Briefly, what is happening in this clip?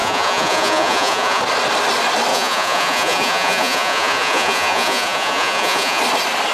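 Diesel locomotive and passenger coaches passing.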